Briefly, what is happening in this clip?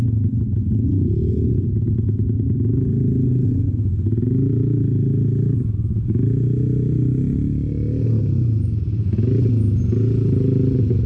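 Bored-up 175 cc Honda Sonic's single-cylinder engine idling steadily.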